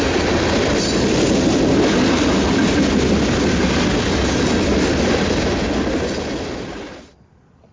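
Freight train cars rolling past at speed, wheels running on the rails in a steady loud noise that cuts off suddenly near the end.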